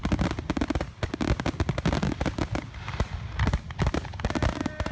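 Grand-finale barrage of aerial firework shells bursting directly overhead: many booms a second overlapping into a continuous rumble, like a top fuel dragster idling. A few steady tones join in near the end.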